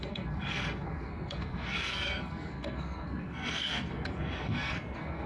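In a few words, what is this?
butterfly valve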